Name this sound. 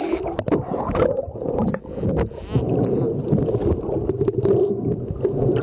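dolphin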